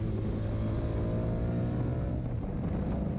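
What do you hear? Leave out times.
Aprilia Tuareg 660's parallel-twin engine running under way, its revs repeatedly rising and falling, with wind rushing over the microphone.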